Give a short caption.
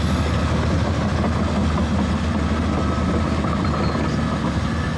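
Caterpillar D6R LGP crawler dozer's diesel engine running steadily as the machine drives and manoeuvres.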